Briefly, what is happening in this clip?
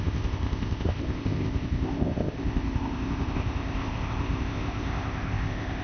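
Yamaha MT-10's crossplane inline-four engine idling steadily, fitted with a de-cat link pipe in the exhaust.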